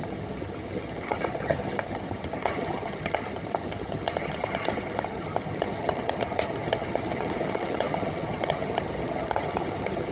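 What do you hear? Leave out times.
Wood fire crackling in a Tentipi Firebox Hekla 7 steel box stove: irregular sharp pops and snaps over a faint hiss.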